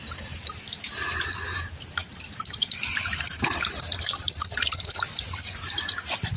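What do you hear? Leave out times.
Clear spring water trickling and dripping over rocks into a shallow stream, a dense run of small drips and plops.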